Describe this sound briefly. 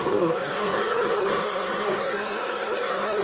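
A steam locomotive's whistle blows in long, drawn-out blasts as the train passes, several notes sounding together, their pitch dipping and rising a few times as it is worked.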